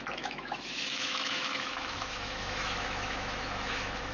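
Raw meat being handled wet in a steel sink, with a few soft clicks and splashes. About a second in, a steady rush of running tap water starts, as for rinsing the meat.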